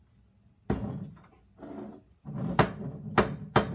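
A stuck lid on a glass jar of salsa verde being worked loose: a few rough scrapes and knocks, then a run of sharp taps on the lid, about three a second, to break its seal.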